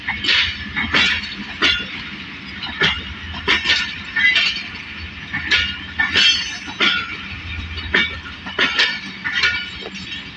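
Passenger coaches of a departing express train rolling past, their wheels clicking and clanking over rail joints in quick pairs, over a faint low rumble.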